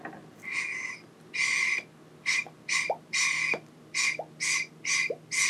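Air drawn in puffs through an unlit handmade briar pipe with a white acrylic stem, a dry draw test: a quick series of airy hisses, some short and some longer. The draw sounds open and free.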